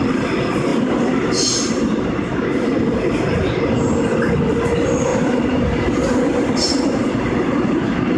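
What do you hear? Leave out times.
Seoul Line 6 6000-series subway train running through a tunnel, heard from inside the car: a loud, steady rumble of wheels and running gear with a held tone underneath.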